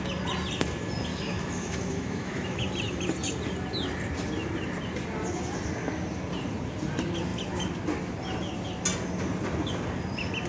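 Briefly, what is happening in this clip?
Small birds chirping in short, repeated clusters of high chirps, over a steady low hum with a few sharp clicks.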